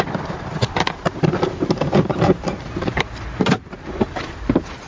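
Irregular sharp clicks and knocks from screws being undone on a VW Up!'s plastic air filter housing and its cover being handled, with the loudest knock a little before three and a half seconds in.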